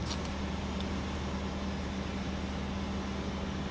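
Car engine idling with a steady low hum, heard through the open driver's door.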